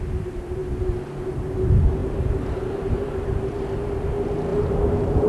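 Airbus A400M's four turboprop engines with eight-bladed propellers, approaching low overhead: a steady propeller drone that grows louder and edges up slightly in pitch, over an uneven low rumble.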